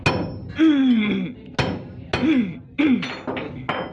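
Hammer blows on a long steel bar used as a drift to drive a new bearing into a crane's radiator water pump housing: about eight sharp metal strikes, irregularly spaced. A few short falling tones come between some of the blows.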